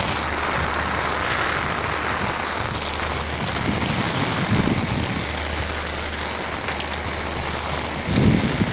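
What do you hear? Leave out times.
Heavy rain falling steadily, a constant even hiss.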